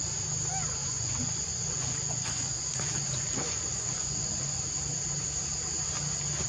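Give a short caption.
Steady high-pitched drone of forest insects, with a low steady hum underneath and a few faint scattered clicks.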